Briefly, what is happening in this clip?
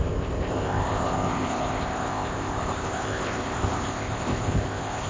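Freightliner Cascadia's heavy-duty diesel engine idling steadily with a deep low rumble.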